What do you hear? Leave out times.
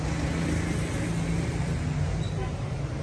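City street traffic noise: cars and motorbikes running along the road, heard as a steady low din.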